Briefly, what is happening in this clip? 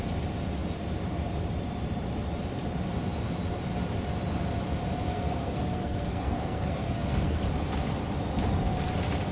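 Steady engine and road noise inside a Mercedes-Benz Travego coach cruising along a country road, with a faint steady whine over the low rumble.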